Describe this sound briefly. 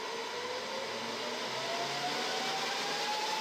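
Dell PowerEdge 2850 server's cooling fans spinning up at power-on.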